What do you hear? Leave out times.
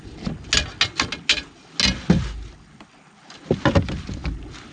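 Clicks, knocks and clatter of fishing gear and the landing net against a plastic kayak as a just-landed largemouth bass is handled.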